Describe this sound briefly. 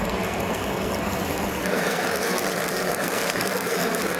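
Electric arc welding on steel: the arc gives a steady crackling hiss as the weld bead is run.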